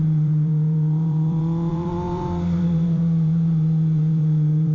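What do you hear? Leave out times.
Honda CBR650F's inline-four engine pulling uphill through a run of corners, its pitch rising and falling with the throttle several times.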